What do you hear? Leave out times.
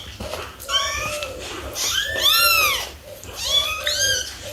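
Several Maine Coon kittens mewing over and over.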